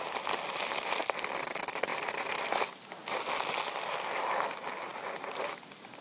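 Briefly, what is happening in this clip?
Fingers rubbing, scratching and crinkling a crumpled sheet of tissue paper.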